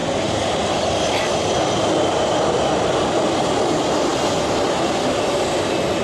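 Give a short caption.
Boeing 737-800's CFM56-7B turbofan engines running at taxi power as the jet taxis in and turns.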